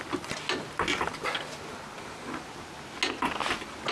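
A long-handled wrench being worked on a fitting under a car, giving a few scattered sharp metallic clicks and knocks, the loudest about three seconds in and again just before the end.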